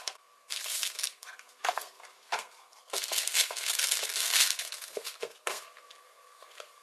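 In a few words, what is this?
plastic bag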